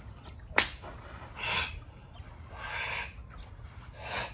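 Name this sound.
breathing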